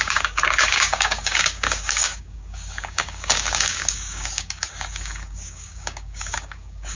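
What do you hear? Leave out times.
Glossy Vogue magazine pages handled and turned by hand.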